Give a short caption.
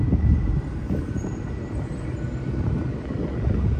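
City street traffic: vehicles passing with a steady low rumble that swells and eases.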